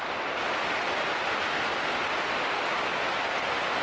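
Heavy rain falling on the market's roof overhead: a steady, even hiss.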